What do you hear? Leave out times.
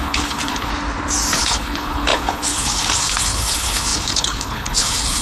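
Loop Colors aerosol spray paint can spraying in hissing bursts.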